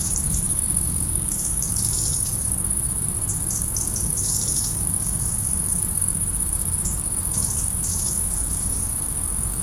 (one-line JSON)
{"title": "chemin du golf, Viviers-du-Lac, France - ambiance du soir", "date": "2022-06-17 22:00:00", "description": "Chemin du Golf stridulations d'insectes cliquetis de rouges_gorges das la pénombre. Circulation en arrière plan, léger vent de nord.", "latitude": "45.66", "longitude": "5.90", "altitude": "275", "timezone": "Europe/Paris"}